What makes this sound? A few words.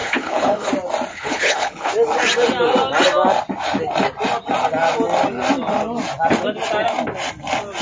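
hand saw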